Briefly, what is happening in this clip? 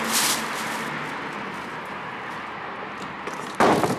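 Road traffic passing on the street, swelling and fading.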